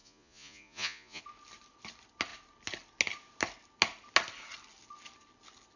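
A metal spoon stirring ground chicken in a bowl, knocking and scraping against the bowl's side in a run of irregular sharp clicks, busiest around the middle.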